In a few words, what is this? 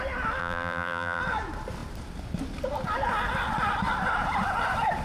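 voices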